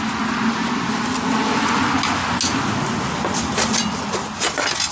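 Plastic engine shroud of a lawn tractor engine being worked loose and lifted off, giving a run of sharp clicks and knocks from about one and a half seconds in, over a steady low rumble that fades away near the end.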